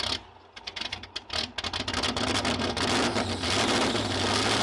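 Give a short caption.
Land Rover Discovery 1's 3.9-litre V8 cranking and catching after about two and a half months parked, revved several times with the pitch rising and falling.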